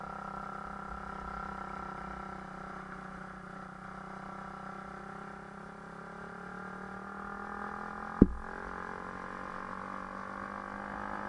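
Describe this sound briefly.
A vehicle engine running steadily, its pitch shifting slowly up and down.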